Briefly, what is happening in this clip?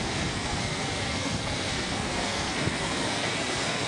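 Flash-flood waterfall in a desert canyon, floodwater pouring over a rock ledge into a pool: a loud, steady rush of water, flowing powerfully.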